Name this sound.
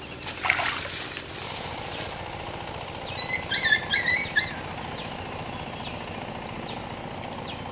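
water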